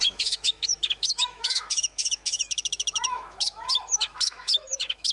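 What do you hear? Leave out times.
Long-tailed shrike (cendet) singing: a rapid string of short, sharp, high chirps.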